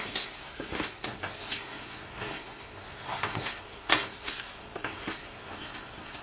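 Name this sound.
clicks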